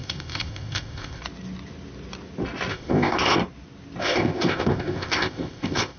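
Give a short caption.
3D-printed plastic chassis parts being handled and fitted together.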